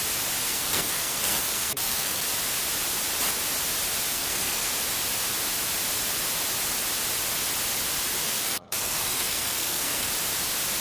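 Loud, steady static hiss, a flat rushing noise across the whole range and strongest in the treble. It cuts out for a moment about eight and a half seconds in.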